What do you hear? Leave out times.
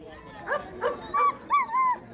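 Dogs barking.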